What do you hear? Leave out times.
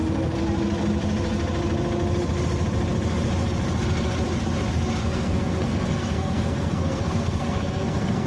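Engine of a moving auto-rickshaw (tempo) heard from on board, running continuously with its pitch drifting up and down as it changes speed, over steady road noise.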